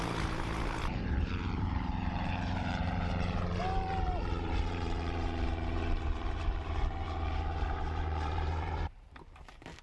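Cessna 152 light plane's four-cylinder piston engine and propeller at takeoff power, a steady drone with a sweeping, phasing hiss as the plane climbs away. It cuts off suddenly near the end.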